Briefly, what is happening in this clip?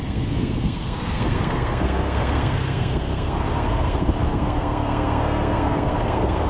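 Motorbike riding along.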